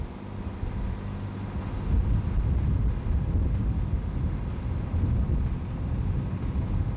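Wind buffeting the microphone over the low, steady running of a sailboat's inboard engine as it motors under power.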